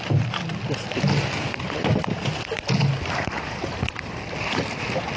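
Water slapping and sloshing against the hull of a small outrigger fishing boat, with scattered sharp clicks and knocks and a few low thuds.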